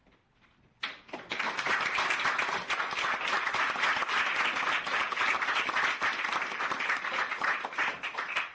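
A small seated audience applauding. The clapping starts suddenly about half a second in, holds steady and dense, and dies away just before the end.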